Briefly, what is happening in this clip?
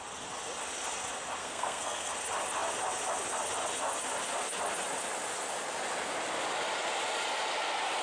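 Peppercorn A1 Pacific steam locomotive 60163 Tornado, a three-cylinder engine, running through at speed with a passenger train.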